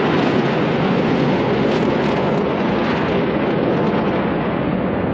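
Jet aircraft roar, loud and steady, easing off slightly near the end.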